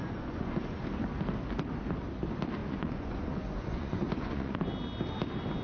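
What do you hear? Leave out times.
Aerial firework shells bursting in quick succession: a continuous low rumble of bangs with many sharp cracks throughout.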